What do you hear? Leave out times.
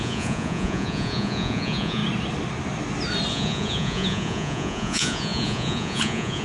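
Sharp plastic clicks and taps from handling a GoPro Hero 10 and its extension grip mount.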